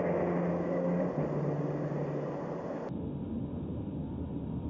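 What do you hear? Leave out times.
Car on a highway recorded from inside: steady road and engine noise.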